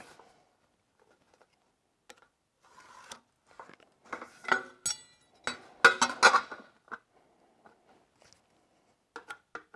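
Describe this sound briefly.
Irregular clinks and rattles of a thin sheet-metal window trim piece being handled and lined up with a speed square.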